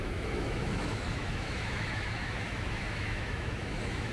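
E5 Series Shinkansen bullet train running at speed: a steady rushing noise over a low rumble, swelling at the start and then holding even.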